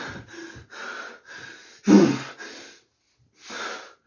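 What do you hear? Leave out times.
A man breathing hard and heavily after shouting.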